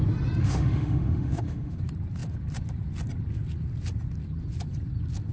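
Cleaver chopping spring onions on a round wooden chopping board: a quick, uneven run of sharp knocks as the blade meets the wood, over a steady low rumble.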